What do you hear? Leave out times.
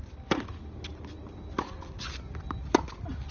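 Tennis ball struck by racket during a serve and rally.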